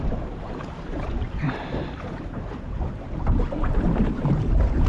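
Wind buffeting the microphone in uneven gusts on a small boat at sea, with the choppy water moving against the hull.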